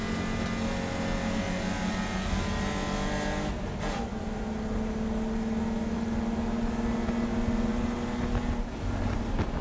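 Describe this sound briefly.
BMW E30 race car's engine heard from inside the cockpit, running hard at high revs, its pitch climbing and dropping repeatedly as the driver accelerates, lifts and shifts. A steady drone of road and wind noise runs underneath.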